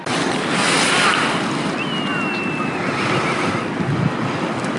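Outdoor harbour ambience: wind buffeting the microphone over lapping sea water, starting abruptly a moment in. A faint thin high whistle falls slightly in pitch about two seconds in.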